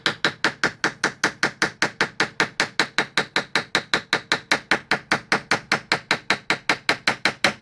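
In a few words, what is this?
hammer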